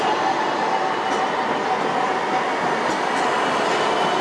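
DÜWAG low-floor trams running past close by, one following the other, with a steady noise of wheels on the rails and a faint held tone over it.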